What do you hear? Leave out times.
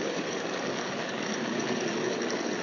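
Model train running along the track: the steady whir of its small electric motor and gears, with a high thin whine and a few faint clicks from the wheels on the rails.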